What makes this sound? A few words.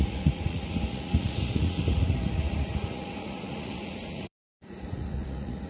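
jet aircraft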